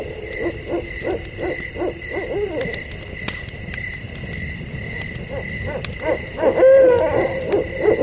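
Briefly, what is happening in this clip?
An owl hooting in repeated series.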